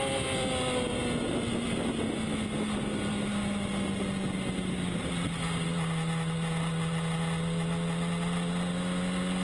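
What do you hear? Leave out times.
Yamaha R1's inline-four engine heard onboard, running steadily under the rush of wind. Its pitch drifts slowly and steps abruptly a few times as gears change.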